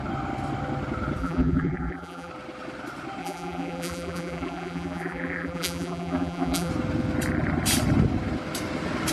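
Railway level-crossing alarm sounding its alternating two-tone ding-dong over the rumble of a KAI CC 203 diesel-electric locomotive approaching slowly. From about two and a half seconds in, wheel clicks over rail joints join in, growing louder as the train draws near.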